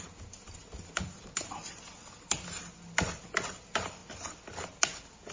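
Green plastic scoop pressing and scraping bait dough in a stainless steel bowl, with sharp, irregular knocks and clicks against the bowl.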